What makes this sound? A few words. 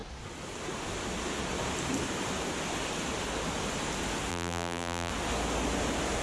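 river rapids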